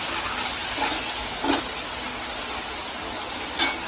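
Onion, garlic, chilli and spice masala sizzling in hot oil in a metal kadai. A splash of water has just gone in to help the masala fry, and the hiss slowly dies down. A metal ladle stirs it, knocking lightly against the pan about one and a half seconds in and again near the end.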